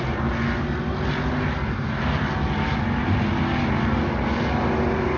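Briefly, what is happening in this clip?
WISSOTA Midwest Modified dirt-track race cars' V8 engines running at speed around the oval.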